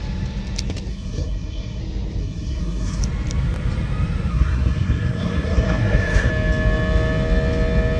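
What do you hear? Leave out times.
Airbus A319 heard from inside the cabin on the takeoff roll.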